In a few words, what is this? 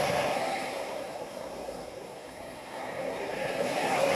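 ocean waves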